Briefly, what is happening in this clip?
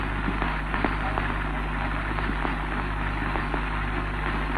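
Steady hiss and low hum of an early-1930s optical film soundtrack.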